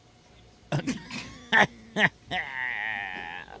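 A man coughs and sputters several times, then lets out one long, high-pitched, wavering groan of about a second. It is his reaction to the burn of a ghost pepper he has just eaten.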